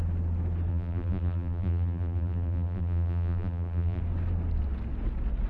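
Car driving on a snowy road: a steady low drone of the engine and tyres with road hiss. The drone drops lower about four and a half seconds in.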